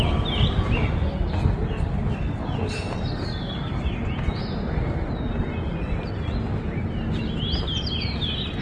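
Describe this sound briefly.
Birds chirping in short scattered calls over a steady low background rumble.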